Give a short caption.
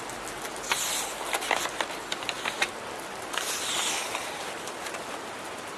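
Steady rain pattering against a window.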